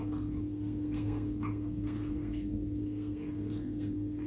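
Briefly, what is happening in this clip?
Close-miked eating of fried chicken: wet mouth and chewing noises with scattered small clicks and smacks. All of it sits over a steady low hum, which is the loudest thing throughout.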